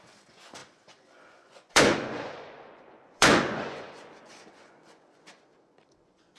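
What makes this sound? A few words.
rifle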